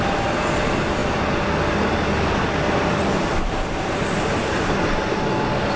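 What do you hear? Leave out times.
Road traffic going by in a steady wash of vehicle noise.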